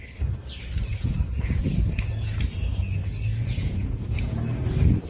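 Small birds chirping now and then: short, high, falling notes over a steady low outdoor rumble. A single thump comes near the end.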